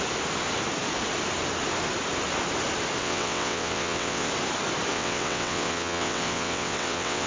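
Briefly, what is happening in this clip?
Tall, narrow waterfall plunging down a rock cliff into a plunge pool: a steady, unbroken rush of falling water.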